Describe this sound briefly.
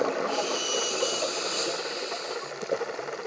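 Scuba diver breathing through a regulator underwater.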